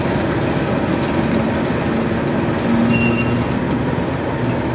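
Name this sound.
train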